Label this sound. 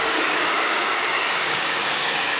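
freight train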